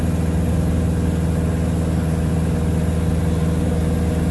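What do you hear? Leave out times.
Piper Super Cub floatplane's engine and propeller droning steadily in level flight, heard from inside the cockpit, with no change in pitch.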